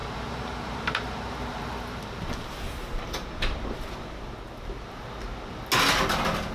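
Light clicks and knocks, then about six seconds in a loud metal scrape lasting about half a second as a baking tray slides onto the oven rack.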